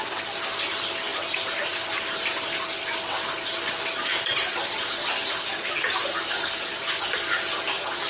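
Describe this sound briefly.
A metal fork clinks against a ceramic dinner plate during a meal: a few single clicks.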